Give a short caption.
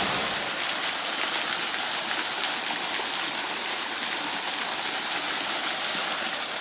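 Waterfall pouring over mossy travertine rock.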